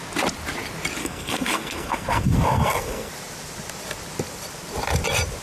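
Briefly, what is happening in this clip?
Cleaver cutting up a catfish on a wooden cutting board: a run of irregular clicks, taps and scrapes as the blade works through skin and bone and knocks against the board.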